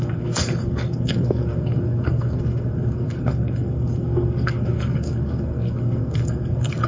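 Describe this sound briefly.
A person chewing and sucking on adobong chicken feet held in the fingers, close to the microphone: many small wet clicks and smacks.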